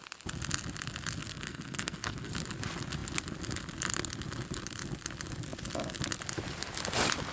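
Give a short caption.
Small fire of dry wood shavings crackling with irregular sharp pops, and shavings crinkling as they are handled and fed in.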